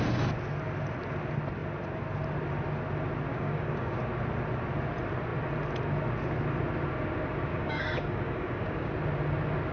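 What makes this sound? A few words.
diesel locomotive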